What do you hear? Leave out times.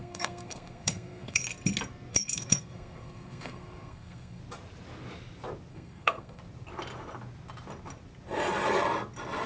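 Metal bracket parts clink and tap as they are handled.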